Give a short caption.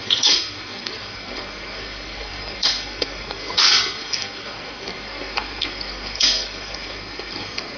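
Close-up mouth sounds of eating fufu and egusi soup by hand.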